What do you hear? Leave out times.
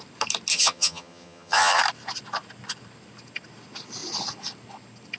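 A sheet of cardstock being handled and shifted over a craft mat.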